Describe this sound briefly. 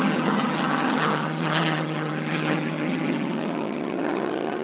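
Douglas C-47 Dakota's twin Pratt & Whitney R-1830 radial engines and propellers droning through a low flypast.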